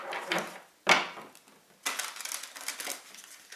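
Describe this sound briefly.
Tarot deck being shuffled by hand: a series of papery rustles and card-on-card slaps, some with sharp starts, coming at irregular intervals.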